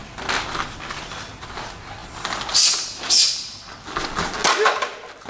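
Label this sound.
board breaking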